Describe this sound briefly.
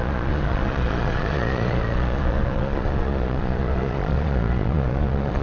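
Busy city-street traffic heard while riding a bicycle: motor vehicles running and passing in a continuous steady mix.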